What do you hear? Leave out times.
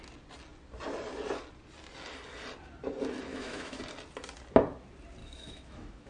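Kitchenware being handled.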